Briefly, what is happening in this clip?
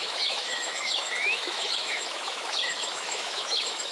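Stream water flowing and babbling steadily, with small birds chirping throughout, including a high, fast ticking call repeated in short runs.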